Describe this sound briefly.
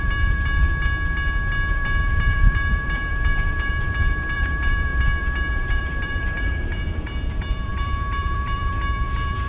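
Grade-crossing warning bell ringing on and on as a passenger train backs slowly toward the crossing.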